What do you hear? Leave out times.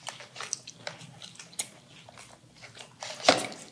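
Close-up eating sounds of crispy fried chicken and fries: crunchy bites and chewing, full of small crackles.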